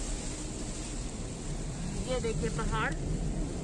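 Car driving in heavy rain, heard from inside the cabin: a steady rumble of road and engine noise with rain on the car. A brief voice-like sound comes a little past halfway.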